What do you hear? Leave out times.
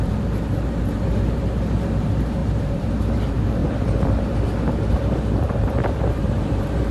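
A ferry's engines run steadily under way, a loud constant drone mixed with the rush of water churning in the wake.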